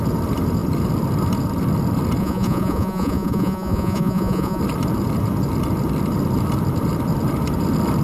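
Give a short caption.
Steady low wind rush and tyre rumble from a bicycle rolling along an asphalt path, heard through a handlebar-mounted action camera.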